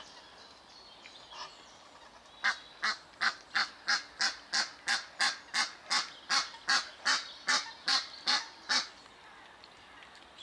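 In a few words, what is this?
goose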